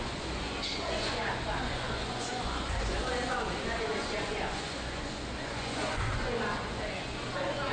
小康市場, Nantun Dist., Taichung City - walking in the market
walking in the market, traffic sound, Public retail market, Binaural recordings, Sony PCM D100+ Soundman OKM II